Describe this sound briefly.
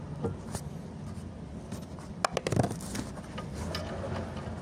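Hand ratchet with a socket tightening bolts.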